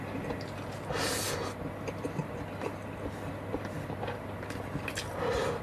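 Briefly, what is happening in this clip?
Person eating.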